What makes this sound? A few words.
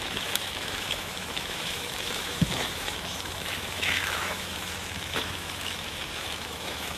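frying pan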